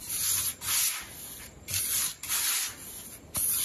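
A hand rubbing and scraping rice flour mixed with ghee against the inside of a stainless steel bowl, in repeated hissing strokes roughly once or twice a second.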